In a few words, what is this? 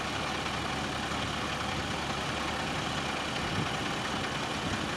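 diesel engine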